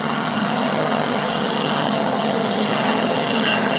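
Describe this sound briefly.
A motor vehicle's engine running with a steady hum that grows slowly louder, with faint high chirping over it.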